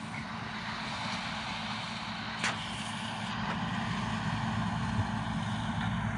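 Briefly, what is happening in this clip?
John Deere combine harvesting corn: a steady engine hum mixed with the machine's threshing noise.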